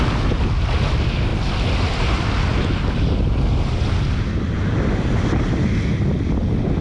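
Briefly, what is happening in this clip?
Wind buffeting the microphone over the steady rush and splash of water along the hull of a sailing yacht under way.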